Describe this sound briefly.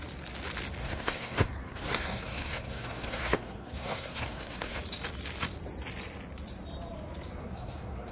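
Clear plastic garment bags crinkling and rustling as packed kurtis are handled and leafed through, with irregular sharp crackles.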